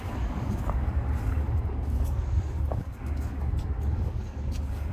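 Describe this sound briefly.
Outdoor traffic noise, a steady low rumble and hiss of cars on the road, with scattered short clicks and scuffs of someone walking.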